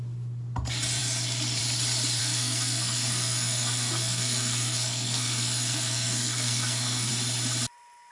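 Tap water running into a sink as a stained plush pillow is rinsed under it by hand, turned on about half a second in. A steady low hum runs underneath, and both cut off abruptly near the end.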